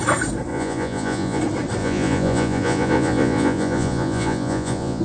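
German Shepherd dog panting softly, a quick, even run of breaths.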